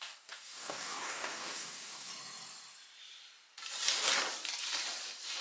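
Thin wooden strips and objects being handled and shifted about on a wooden tabletop: light knocks and rubbing, with a brief lull a little past halfway.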